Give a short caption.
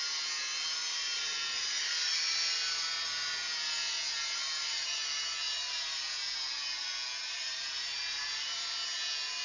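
Corded rotary car polisher running steadily against door paint, its motor whining with a pitch that rises and falls slightly.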